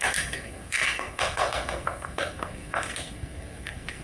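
Plastic retractable dog leashes handled, their lock buttons pushed and released: a string of irregular sharp clicks, stronger for the first three seconds and fainter near the end.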